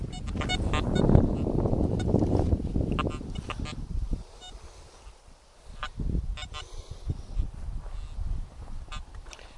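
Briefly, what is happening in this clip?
Metal detector sounding short, repeated signal tones as its search coil is swept over freshly dug soil, signalling a metal target in the clods.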